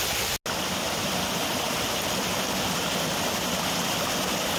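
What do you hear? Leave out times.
Steady rushing of a small woodland creek spilling over rock ledges and small falls, slowly growing louder.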